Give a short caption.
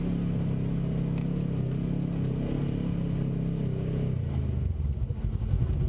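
Off-road vehicle's engine running steadily at low speed as it crawls along a rocky trail.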